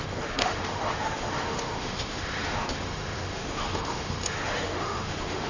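Two German Shepherds play-fighting in snow at a distance: faint scuffling with a few scattered light clicks over a low background, and faint voices.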